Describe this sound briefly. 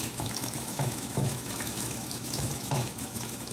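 Fish-head curry simmering and sizzling in a nonstick frying pan, with a few light knocks of a spatula against the fish and pan.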